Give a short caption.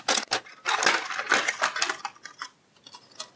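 Steel hex driver bits clattering and clinking against each other and the metal case as they are tipped out, in two quick runs of sharp clicks. Scattered light clicks and taps follow as the plastic insert tray is worked loose from the case.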